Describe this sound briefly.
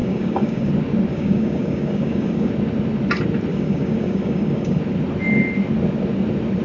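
Steady low room hum.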